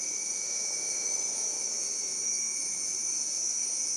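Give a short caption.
Rainforest insect chorus: many insects droning steadily at several high pitches at once.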